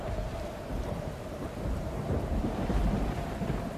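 Thunderstorm: steady rain with a deep rolling thunder rumble that swells about halfway through.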